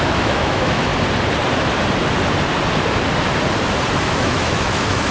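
Rushing white water of a small cascading stream close by, a steady even wash of noise.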